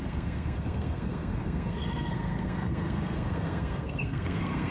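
Motorcycle engine running at low speed with steady rumble and road and wind noise, heard from the rider's seat in slow street traffic.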